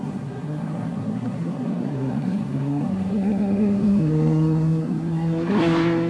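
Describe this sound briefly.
Road vehicles driving over a railroad grade crossing after a freight train has cleared it.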